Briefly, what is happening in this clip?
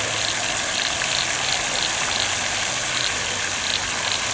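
Water fountain on a dam.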